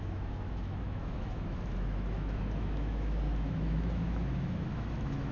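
Street traffic: a steady low rumble of passing car engines, with a heavier engine hum coming in about three and a half seconds in.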